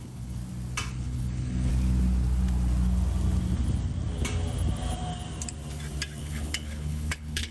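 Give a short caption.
Mee goreng and eggs frying in a wok: oil sizzling while a metal spatula stirs and scrapes, with sharp clinks of the spatula on the wok now and then.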